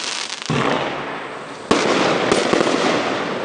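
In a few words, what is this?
fireworks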